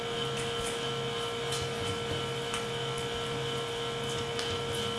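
Steady machine hum with a constant mid-pitched whine, plus faint soft taps of hands rolling baguette dough on the table.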